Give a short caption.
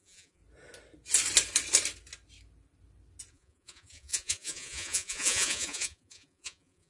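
Tape measure on a combination laser level and tape measure tool: its steel blade is pulled out and run back into the case in three rattling spells.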